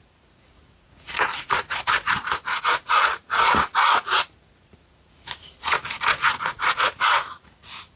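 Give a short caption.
A knife slicing through a piece of smoked halibut on a wooden cutting board: short rasping strokes in three runs, with quiet pauses between them.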